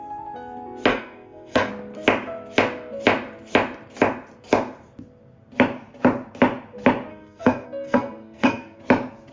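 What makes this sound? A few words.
knife chopping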